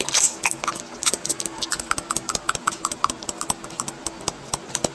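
A dog chewing and crunching on a small piece of food: a quick, irregular run of faint clicks, with one louder knock about half a second in.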